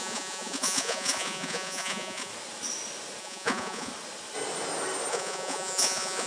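Italmac aluminium profile machining centre working through its cycle: a series of sharp mechanical clicks and knocks from its clamps and gripper. A steady machine whir sets in about four and a half seconds in, and near the end a sharp knock is followed by a falling whine.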